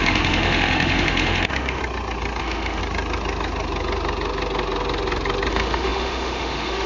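Belarus 510 tractor's diesel engine running steadily under load while it pulls a disc harrow through tilled soil. Just under two seconds in, the sound breaks off abruptly and comes back a little quieter.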